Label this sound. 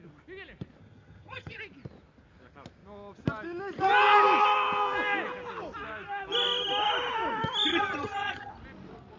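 footballers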